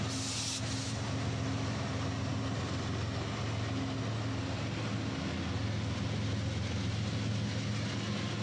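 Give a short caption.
Freight train of autorack cars rolling past close by.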